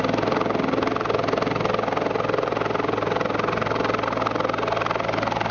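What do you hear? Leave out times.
Search-and-rescue helicopter hovering, its rotor chop and turbine noise steady and loud.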